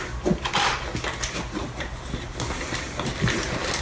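A few faint clicks, scrapes and knocks of a hand tool and hands working at a 1/8-scale RC monster truck's wheel hub, trying to loosen a centre wheel nut that is torqued down hard.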